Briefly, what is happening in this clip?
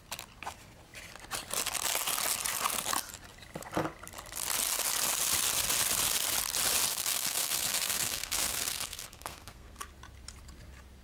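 A small retail box and its plastic wrapping being opened by hand. A few light clicks and taps come first.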